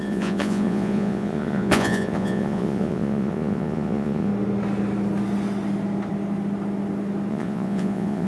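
Refrigerator running with its door open: a steady low hum, with a click as the door opens and a single knock about one and a half seconds in.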